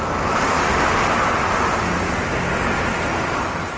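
Wind rushing through pine trees, a steady hiss that swells about a second in and fades away near the end.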